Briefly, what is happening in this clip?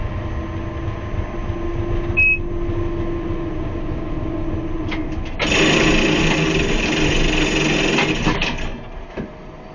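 A tram running on street track, heard from the driver's cab: a steady rumble with a faint slowly rising motor tone.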